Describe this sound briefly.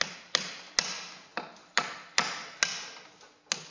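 A ball-pein hammer tapping the metal rim of a Sure Seal on a Ferguson TE20 rear axle.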